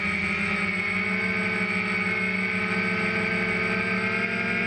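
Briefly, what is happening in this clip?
DJI Phantom 1 quadcopter's electric motors and propellers whining steadily, picked up close by the GoPro mounted on the drone.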